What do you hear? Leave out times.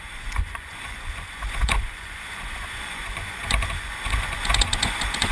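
Mountain bike ridden fast down a dirt trail, heard from a helmet camera: wind rushing over the microphone with tyres rolling on dirt, and knocks and rattles from the bike over bumps.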